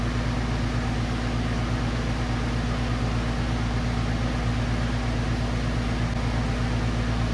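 Brazing torch flame hissing steadily as it heats copper for silver-solder brazing, over a steady low hum.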